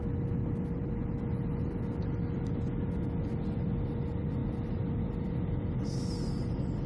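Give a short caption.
Jet airliner cabin noise at a window seat over the wing during the descent.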